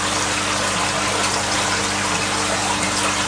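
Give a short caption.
Water running and splashing steadily into a koi fry tank, with the steady hum of its pump underneath.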